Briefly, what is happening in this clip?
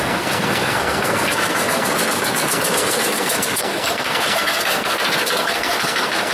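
Freight train of tank cars rolling past, steel wheels clicking over the rail joints, with a few brief high wheel squeaks.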